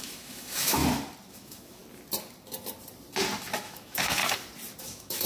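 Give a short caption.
Kitchen items being handled on a countertop: scattered light clicks and knocks.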